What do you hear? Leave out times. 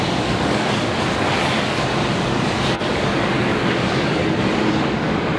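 Strong gusty wind rushing and buffeting the microphone in a steady roar of noise, with one brief sharp knock late on.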